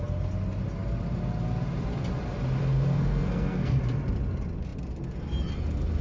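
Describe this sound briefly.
Ford 300 cubic-inch inline-six running steadily as the Bronco drives down the road, heard from inside the cab with road noise.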